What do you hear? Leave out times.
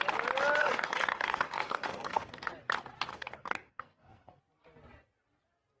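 A crowd of onlookers clapping and cheering in two bursts.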